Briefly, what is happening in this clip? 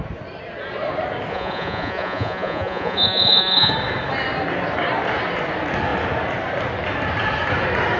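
Basketball game in a gym: spectators talking and a basketball dribbling on the hardwood floor.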